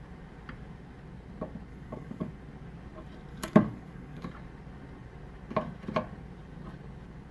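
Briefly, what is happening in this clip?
Small wire cutters snipping resistor leads on an engine computer's circuit board.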